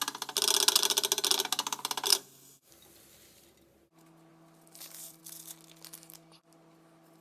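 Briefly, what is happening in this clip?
Breakfast being made in a kitchen: crockery and cutlery clinking and clattering.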